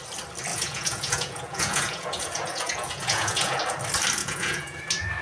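Small gulgule (sweet flour fritters) frying in hot oil in a wok, a steady sizzle full of irregular crackles.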